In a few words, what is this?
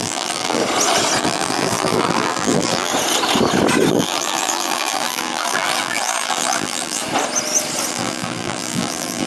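RC car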